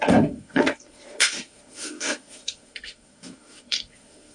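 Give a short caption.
Wrench and socket clinking and knocking on the engine's cylinder head bolts as they are loosened in turn: scattered sharp metallic clicks.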